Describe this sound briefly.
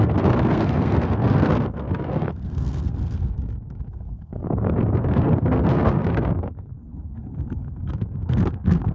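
Strong wind buffeting the microphone in loud gusts.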